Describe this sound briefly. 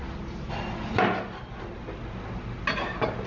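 Kitchen knife cutting through peeled orange segments, its blade knocking on the hard cutting surface in several separate taps.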